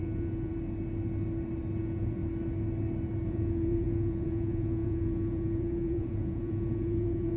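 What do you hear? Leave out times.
Self-propelled crop sprayer running as it drives across a field, heard from inside the cab: a steady engine drone with one constant tone held over it.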